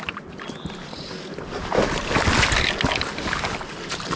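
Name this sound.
water splashing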